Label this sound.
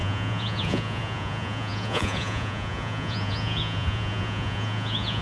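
golf club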